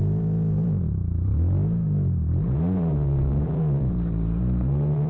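Off-road tube-frame buggy's engine revving up and down hard as it climbs a steep dirt hill, easing off briefly about a second in before revving up again.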